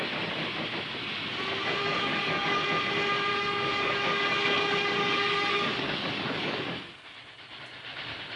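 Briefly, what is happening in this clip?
Steam-hauled freight train running past with the clatter of wheels over rail joints.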